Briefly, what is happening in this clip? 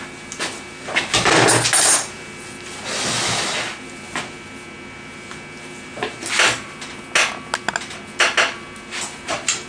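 Upholstery staple gun firing staples through fabric and cording into a wooden chair frame: about a dozen sharp clacks at irregular intervals, mixed with handling knocks.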